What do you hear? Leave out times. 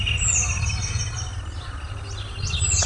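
Birds chirping and calling over and over, short high chirps, many of them sweeping downward, over a steady low rumble.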